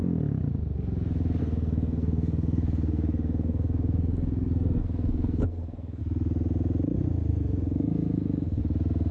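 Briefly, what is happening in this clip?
Kawasaki KFX400 quad's single-cylinder four-stroke engine running at low speed, its pitch rising and falling with the throttle.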